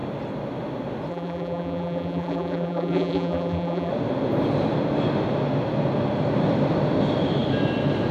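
MBTA subway train approaching on the rails, its rumble growing steadily louder, with a few faint, brief wheel squeals near the end.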